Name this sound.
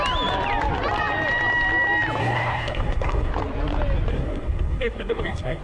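rugby kick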